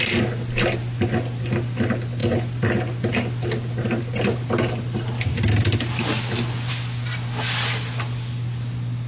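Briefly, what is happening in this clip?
A screwdriver fastening the screw into a faucet's cross handle: a run of small, irregular clicks and ticks over a steady low hum.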